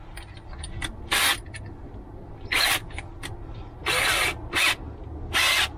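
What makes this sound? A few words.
drill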